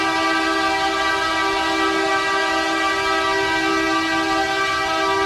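Ice hockey goal horn sounding one long, steady, loud blast of several tones together.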